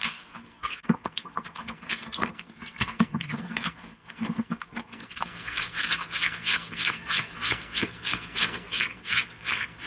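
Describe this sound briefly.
Gloved hands handling the plastic housing halves and switch assembly of an old angle grinder during disassembly: scattered clicks, knocks and scrapes of hard plastic and metal parts.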